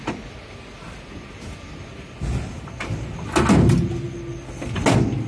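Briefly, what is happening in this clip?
Passenger train starting to move off: a low rumble builds.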